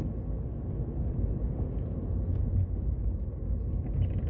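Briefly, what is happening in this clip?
Steady low rumble of a car's engine and tyres heard from inside the cabin while driving.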